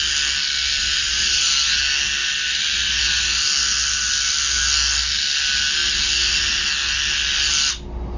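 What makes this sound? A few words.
hair trimmer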